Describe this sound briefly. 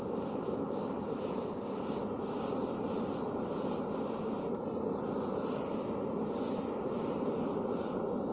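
Gas-fired melting furnace burner running, a constant even rushing noise that holds steady throughout.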